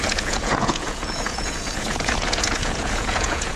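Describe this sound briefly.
Mountain bike's tyres rolling and rattling down a grassy path and stony track, with wind rumbling on the camera microphone.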